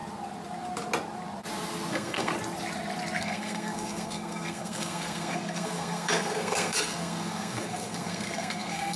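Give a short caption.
Kitchen tap running steadily into a sink.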